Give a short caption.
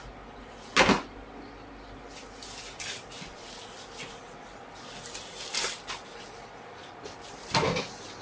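Handling noises in a small room: a thump.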